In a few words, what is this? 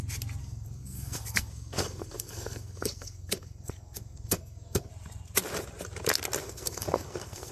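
motor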